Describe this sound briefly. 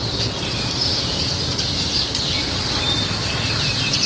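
Small birds chirping in a dense chorus over a steady low background rumble.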